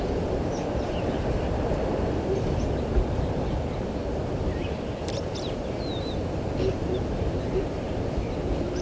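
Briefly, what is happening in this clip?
Steady low outdoor background noise with faint, scattered bird chirps and one short whistled glide.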